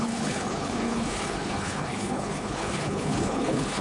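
Steady room hum and hiss, with the soft rubbing of a duster wiping writing off a whiteboard.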